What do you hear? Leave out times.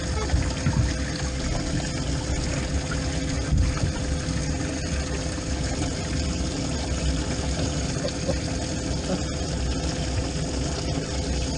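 Bass boat livewell pump running with a steady hum, water trickling and pouring into the well.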